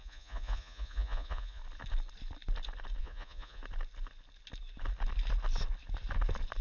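Hiking boots stepping and sliding down loose scree and rock, crunching irregularly, with a trekking pole's tip striking the stones.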